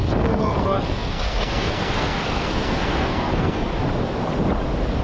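Ocean surf washing steadily over rocks, with wind buffeting the microphone and rumbling in the low end.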